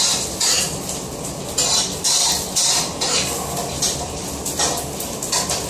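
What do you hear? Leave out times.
Long fingernails scratching and picking at a small item held between the fingers, close to the microphone.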